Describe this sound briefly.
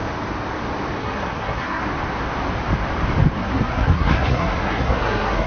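Freight wagons rolling past at close range: a steady rumble of wheels on the rails.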